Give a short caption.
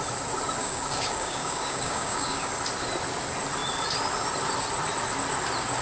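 Dusk jungle ambience: a steady high-pitched drone of crickets and other insects, with a few faint short bird chirps.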